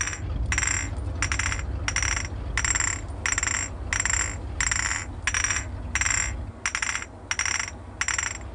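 Instrumental intro of a hip-hop beat: a short, high ringing hit repeated about twice a second over a deep, steady bass.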